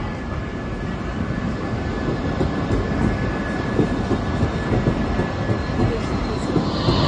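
City tram passing close by on street rails: a low rumble that grows louder as it nears, with a thin steady whine over it, and a brief higher-pitched sound near the end.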